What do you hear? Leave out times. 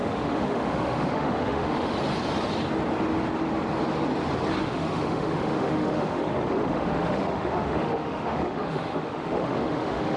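A passenger train's 25T coaches rolling past at speed: a steady, loud rush of wheels on rail.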